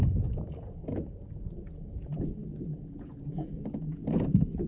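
Irregular knocks and bumps from someone moving about on a bass boat's front deck, with water lapping against the hull. The loudest bumps come at the start and again about four seconds in.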